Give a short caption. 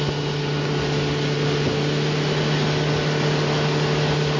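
75 hp four-stroke Mercury outboard running at a steady speed, driving an aluminium bass boat across open water, with wind buffeting the microphone and water rushing along the hull.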